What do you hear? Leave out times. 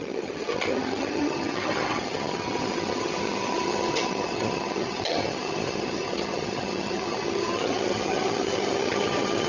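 HP Designjet 5000ps large-format printer running its motors and feeding the finished print out before the cut.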